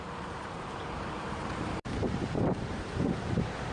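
Steady rushing noise that cuts out abruptly about halfway through, then uneven gusts of wind buffeting the microphone.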